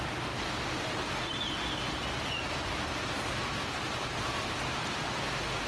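Steady rain hiss over a low, even rumble of distant city traffic.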